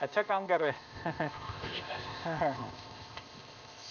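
A man speaking in short phrases, with a single-cylinder Hero Honda CD 100 motorcycle engine idling underneath as a steady low hum.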